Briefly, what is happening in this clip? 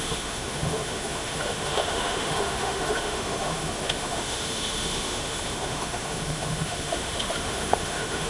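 Muffled underwater sound of scuba divers breathing through their regulators.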